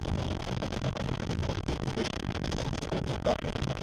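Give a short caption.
Engine and road noise from inside the cab of a moving vehicle, a steady low rumble.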